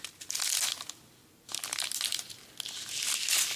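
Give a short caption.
Small clear plastic zip bags of diamond painting drills crinkling as they are handled and shuffled, in irregular bursts.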